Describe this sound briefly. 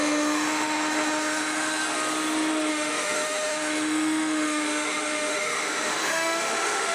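Hoover PowerMax Supreme upright vacuum cleaner running on carpet in self-propelled mode, with a steady motor whine over the rush of air.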